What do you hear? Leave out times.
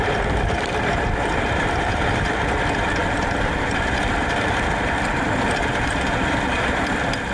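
Go-kart engine running as the kart drives, heard from a camera mounted on the kart.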